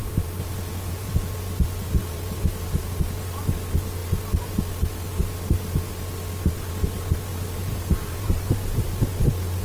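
Dull, low knocks at uneven spacing, about two a second, from clicking while drawing on the computer. A steady electrical hum runs underneath.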